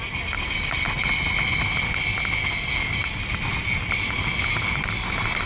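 Motor boat underway at sea: a steady low rumble with a constant high whine, wind buffeting the microphone, and scattered short ticks and knocks throughout.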